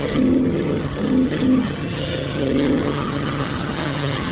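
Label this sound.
motorcycle engine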